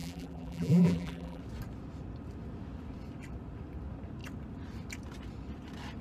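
A man chewing a large mouthful of sandwich, with faint scattered mouth clicks and smacks. About half a second in, a brief hummed 'mmm' that rises and then falls in pitch.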